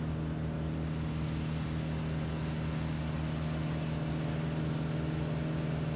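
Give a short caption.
An engine running steadily at a constant speed, a droning hum that neither revs nor changes.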